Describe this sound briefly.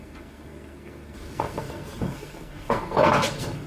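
Dishware and a metal spoon clattering.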